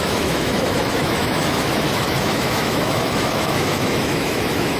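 Swollen, muddy river rushing over rocks in white-water rapids below a bridge, a steady, unbroken sound of running water.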